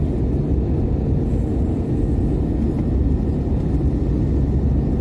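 Steady engine and airflow rumble inside the cabin of an Airbus A321neo airliner in flight, deep and even, with a faint steady hum riding on it.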